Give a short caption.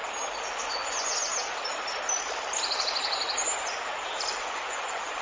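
A brook running steadily over rocks.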